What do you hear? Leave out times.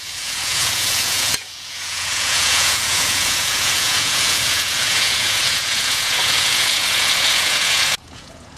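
Greens and canned fish stir-frying in a hot wok, a loud steady sizzle as a metal spatula turns the food.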